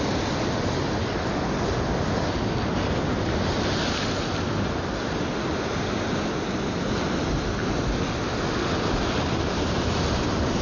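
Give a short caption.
Ocean surf breaking and washing over the sea rocks just below: a steady rush of white water.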